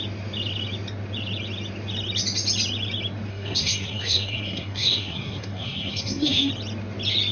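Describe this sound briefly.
Budgerigars chattering: a continuous run of short warbles and sharp chirps, over a steady low hum.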